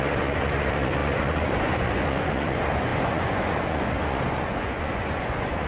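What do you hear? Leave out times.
Ocean surf on a beach.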